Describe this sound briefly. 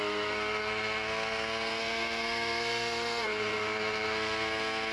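Sportbike's inline-four engine, heard onboard.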